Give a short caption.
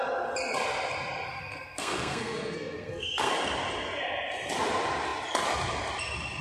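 Badminton rackets striking a shuttlecock.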